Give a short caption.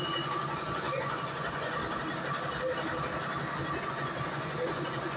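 A steady engine drone runs throughout.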